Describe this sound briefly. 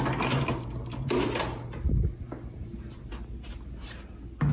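Hotel room door being unlocked and opened: a string of clicks and knocks from the lock, knob and latch.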